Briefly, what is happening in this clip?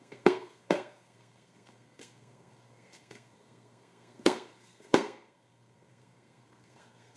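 Rattan sword blows landing on a pell.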